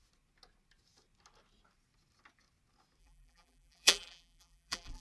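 Plastic front bezel of a Dell OptiPlex desktop being pushed onto the metal chassis: faint light clicks of handling, then two sharp snaps about four and five seconds in as its clips lock into place.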